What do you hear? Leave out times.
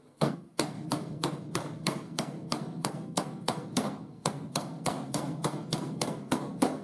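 Steel body hammer striking a welded-in sheet-metal patch panel against a dolly, shaping the patch's lip at the wheel arch.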